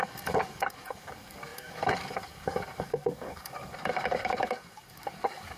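Water slapping against a small fishing boat's hull, with irregular knocks and clicks aboard.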